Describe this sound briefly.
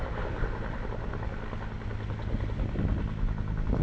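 Firefighting helicopter with a water bucket slung beneath it, rotor and engine heard as a steady low rumble as it lifts away from the pond with a filled bucket.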